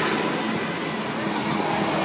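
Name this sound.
tractor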